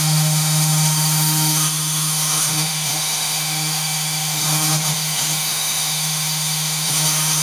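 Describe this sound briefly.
CNC2418 desktop mill's spindle motor running steadily while a 0.2 mm V-shaped engraving bit cuts isolation tracks in a copper-clad circuit board, a small-motor whine and hum.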